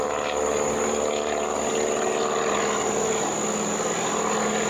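Crop-dusting plane's propeller engine droning steadily as it flies low over the houses.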